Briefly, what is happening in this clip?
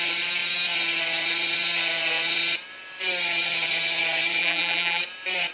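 Electric rotary engraving tool with a diamond tip grinding into glass.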